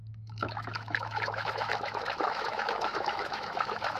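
A hand sloshing and rubbing in a basin of soapy water: dense splashing, dribbling and foam crackle that starts about half a second in. A steady low hum runs underneath.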